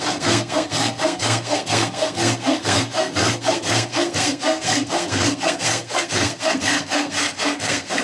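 Japanese pull saw cutting a notch in a wooden board by hand, in fast, even strokes.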